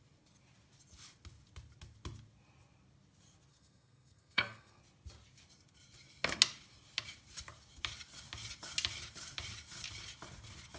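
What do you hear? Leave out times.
A long, thin wooden rolling pin (oklava) rolling and rubbing dough thin on a floured granite counter.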